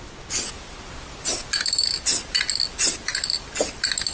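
Aerosol spray paint can: two short hisses of spray, then the mixing ball clinking and rattling inside the can as it is shaken in quick bursts of several strokes.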